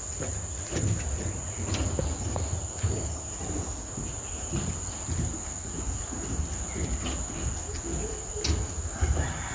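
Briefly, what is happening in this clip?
Insects keep up a steady, high-pitched drone.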